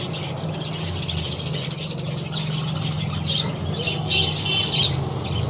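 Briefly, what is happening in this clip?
A flock of budgerigars chattering without pause, a dense mix of short high chirps and warbling calls.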